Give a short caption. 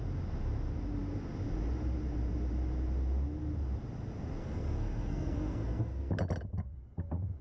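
Jeep engine running under load with a steady low rumble and a slightly wavering engine note, towing a stuck vehicle through soft sand on a kinetic rope.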